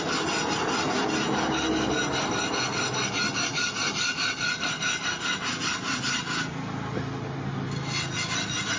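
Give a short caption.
Freshly forged steel digging blade, made from a disc plough, scraped rapidly back and forth across a sharpening block in steady strokes.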